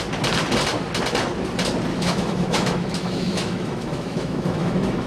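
Heritage railway carriage in motion, rattling and clattering, with irregular clicks and knocks over a steady low hum.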